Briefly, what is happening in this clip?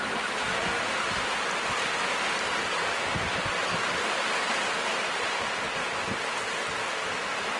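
Sea surf washing over and around rocks at the shoreline: a steady rushing wash that swells and eases.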